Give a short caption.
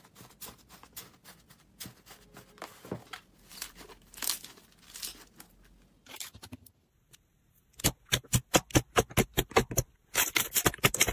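Hands squishing and kneading slime.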